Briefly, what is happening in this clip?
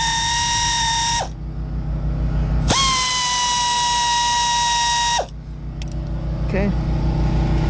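Air ratchet with a 7 mm hex bit backing out the brake caliper bolts. It runs in four bursts of steady whine.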